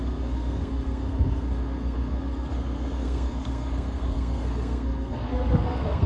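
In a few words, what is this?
fire engine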